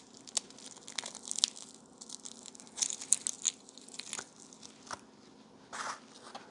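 Clear cellophane wrap being peeled and torn off a bundle of DIP SRAM chips by hand, in a run of irregular sharp crinkles and crackles, busiest between about one and three and a half seconds in, with a few more near the end.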